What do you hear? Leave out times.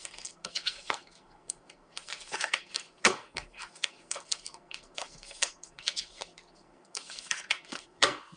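Foil wrapper of a 2021 Panini Mosaic football hobby pack crinkling and tearing as it is opened by hand, with the cards inside being handled. Irregular crackling.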